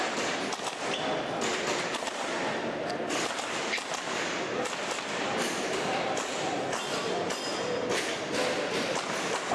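Airsoft pistol firing quick strings of sharp shots, with short gaps as the shooter moves between targets.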